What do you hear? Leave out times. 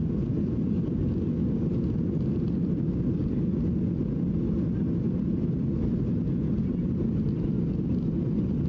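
Jet airliner cabin noise heard from a seat over the wing: a steady, loud low rumble of the engines and airframe as the plane rolls along the runway, with no change in pitch or level.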